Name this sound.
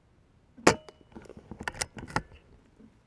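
air rifle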